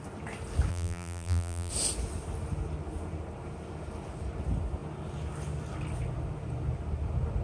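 A wet foam sponge pressed down repeatedly into water in a glass bowl: soft squelching and handling noises with a few light knocks, over a steady low rumble.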